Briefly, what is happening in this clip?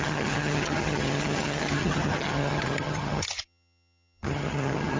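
Steady low background noise with scattered handling knocks and rubs, heard in a series of separate takes broken by short dead-silent gaps.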